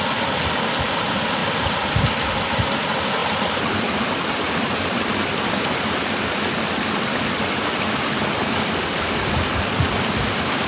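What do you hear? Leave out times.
Steady rush of water flowing through a small irrigation ditch, where water spills over a little culvert outlet.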